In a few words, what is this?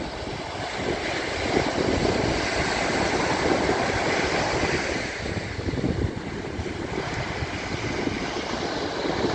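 ocean waves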